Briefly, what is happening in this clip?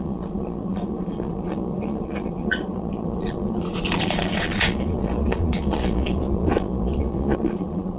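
Close-miked eating of a lettuce wrap with minced pork and fried chicken.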